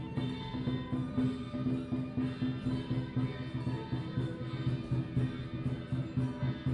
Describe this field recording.
In the square in front of the temple, Traffic sound, Firecrackers sound